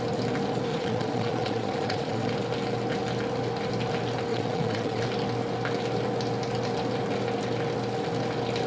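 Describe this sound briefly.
Heavy rain falling steadily, a dense hiss of water with many small drop ticks, under a steady hum.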